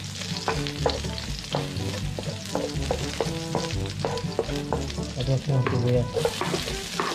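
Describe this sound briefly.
Chopped garlic and onion frying in oil in a stone-coated wok, with a steady sizzle. A wooden spatula stirs them, knocking and scraping against the pan over and over.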